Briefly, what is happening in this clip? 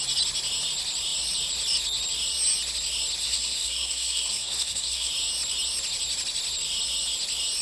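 High-voltage arc of a Jacob's ladder spark gap between two upright wires: a steady high-pitched buzz and crackle with irregular louder snaps.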